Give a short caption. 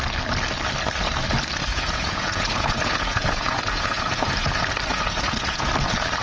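Flour-and-cornstarch-battered chicken wings frying in hot oil in a frying pan.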